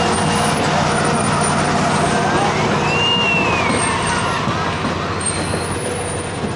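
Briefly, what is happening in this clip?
Cuyahoga Valley Scenic Railroad stainless-steel passenger cars rolling slowly past, their wheels clicking over the rail joints.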